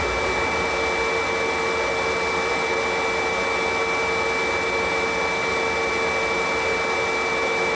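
Steady hiss with a constant electrical-sounding hum at two fixed pitches.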